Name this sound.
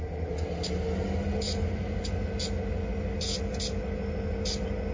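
locomotive engine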